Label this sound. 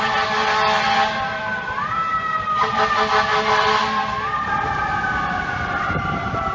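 fire truck siren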